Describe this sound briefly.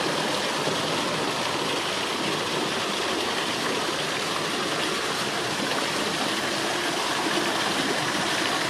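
Steady rush and babble of water running over rocks in a small stream.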